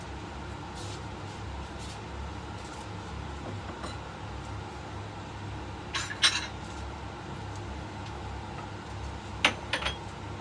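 Chopsticks clinking against a ceramic plate and pan as fried shrimp tempura is lifted and set onto the plate. There are a few sharp clinks about six and nine and a half seconds in, over a steady low hum.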